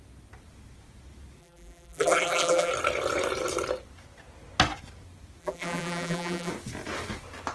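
Liquid poured from a cup into a glass partly filled with liquid Drano, splashing for about two seconds. A sharp clink follows, then a second, shorter pour.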